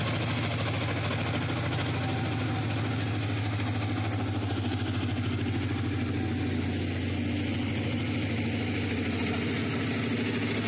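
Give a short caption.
ZCU-30 diesel-electric locomotive's diesel engine running steadily as the locomotive moves slowly past, a deep even drone.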